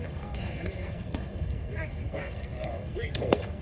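A few sharp knocks of a plastic pickleball striking paddle or court, spaced a second or more apart, the loudest about three and a half seconds in. Faint voices of players run between the knocks.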